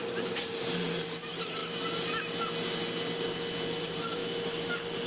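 Steady drone of construction machinery running, most likely a crane or equipment engine. Its hum rises a step in pitch about half a second in and then holds steady, with a few faint short chirps over it.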